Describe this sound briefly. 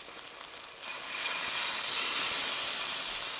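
Portable gas stove burner running steadily under an empty stainless pan, a low even rush.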